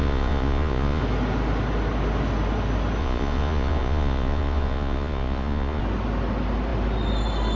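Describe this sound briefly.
A trackwork train of yellow on-track maintenance machines rolls slowly past, with a steady low rumble of running gear and diesel engines.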